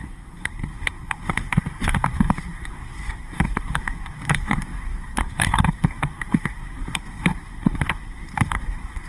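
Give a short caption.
Wooden dog sled sliding along a snowy trail: a steady scraping hiss of the runners on snow, with frequent irregular knocks and rattles as the sled bumps over the track.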